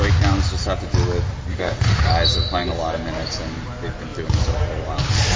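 Basketballs bouncing on a hardwood gym floor, several thuds at uneven intervals, under a faint off-mic question from a reporter.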